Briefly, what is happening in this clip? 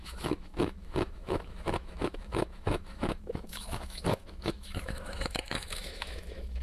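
Hard clear ice being bitten and crunched between the teeth: an unbroken stream of sharp cracks and crunches.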